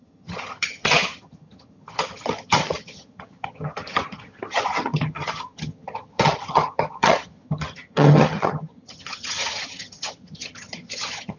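A trading-card pack being torn open by hand, its wrapper crinkling and rustling, with the cards slid out and handled. The sound is a run of irregular crackles and rustles that starts about half a second in and goes on with short gaps.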